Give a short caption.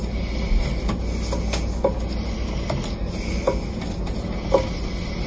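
Hand screwdriver tightening a hose clamp on the macerating toilet's pump hose: faint, short clicks at irregular intervals, about eight of them, over a low steady hum.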